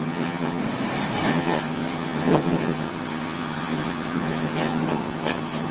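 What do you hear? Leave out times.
Traffic at a busy intersection: buses, trucks and cars passing, with a Tosa Electric Railway streetcar rolling over the tram tracks.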